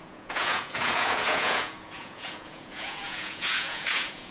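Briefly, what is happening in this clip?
Sheets of printer paper being handled, rustling and sliding, in many short irregular bursts.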